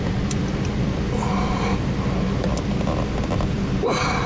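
A few small plastic clicks and a louder knock near the end as hands work the gas-pedal wiring connector under the dash, over a steady low hum.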